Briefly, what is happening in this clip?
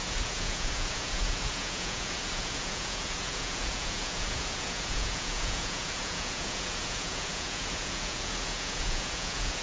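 Steady hiss of recording static, strongest in the high frequencies, with a few brief faint thumps.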